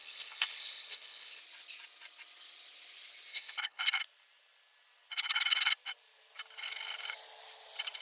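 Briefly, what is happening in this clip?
Handsaw cutting into a squared wooden log.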